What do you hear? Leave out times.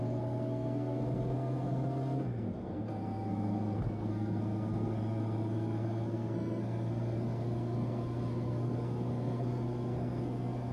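Honda CB650R's 649 cc inline-four with stock exhaust, running under throttle while riding.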